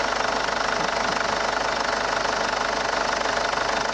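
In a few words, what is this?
diesel engine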